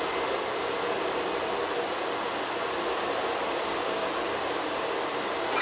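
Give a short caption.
Shop vacuum running steadily.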